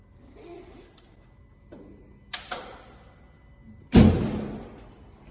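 Metal storage-compartment doors on a tow truck's body being worked. Two quick latch clicks come about two and a half seconds in, then a loud bang of a door about four seconds in, and another thump near the end.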